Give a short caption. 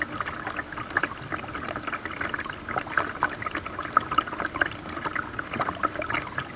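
Lake water lapping and splashing around a small paddle boat, a continuous patter of small splashes.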